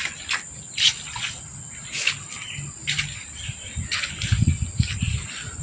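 Insects droning steadily at a high pitch, with short chirps every second or so. There is a low rumble about four and a half seconds in and a louder burst of chirping near the end.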